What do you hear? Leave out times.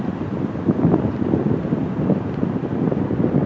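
Wind buffeting the microphone.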